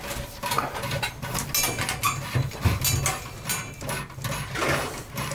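Electrical wire scraping and clicking as it is fed by hand through metal conduit, with irregular clicks and rubbing close to the microphone over a low steady hum.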